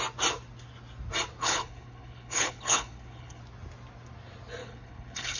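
Quick, forceful breaths through the mouth, mostly in pairs, repeating about every second and a half: a person breathing hard while curling a dumbbell.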